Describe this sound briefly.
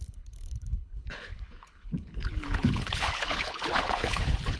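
Low knocks and handling bumps against the boat.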